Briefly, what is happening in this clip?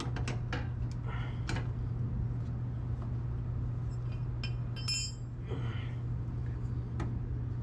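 Steel wrenches and a ratchet clinking and clicking against metal while a new fuel filter's threaded line fittings are snugged down. Scattered sharp clicks.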